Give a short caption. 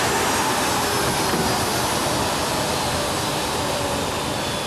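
Business jet's engines winding down on the ground: a steady jet roar that slowly fades, with high whines gliding downward in pitch.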